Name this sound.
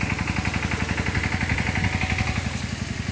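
engine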